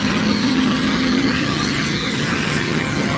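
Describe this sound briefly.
Vintage motocross motorcycles racing on the track, a steady engine buzz whose pitch rises and falls slightly.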